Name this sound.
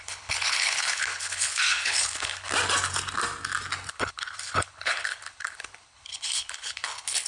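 plastic packaging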